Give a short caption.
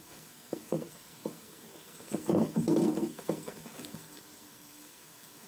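A kitten pouncing and scrabbling on a doormat under a curtain: a few separate soft thumps.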